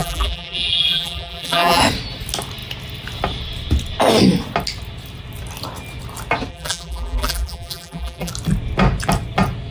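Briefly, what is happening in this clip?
Close-up hand-eating sounds: fingers mixing soft millet dhindo and greens and chewing with the mouth, many small wet clicks and smacks.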